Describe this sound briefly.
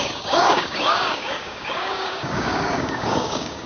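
Electric RC car's motor whining as it is driven off-road, its pitch rising and falling in repeated surges with the throttle, over a rough haze of running noise.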